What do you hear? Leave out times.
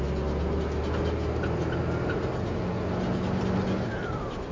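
A truck engine heard from inside the cab while driving slowly, its low note changing several times as the truck shifts and pulls away again.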